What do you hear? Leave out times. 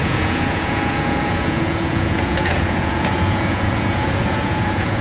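Heavy diesel engine of earthmoving machinery running steadily, its pitch shifting now and then as it works.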